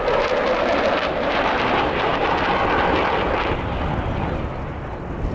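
Fighter jet flying past overhead: a steady jet-engine rush that fades away near the end.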